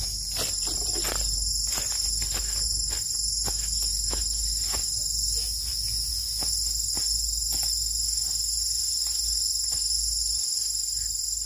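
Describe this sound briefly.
A steady, high-pitched chorus of insects.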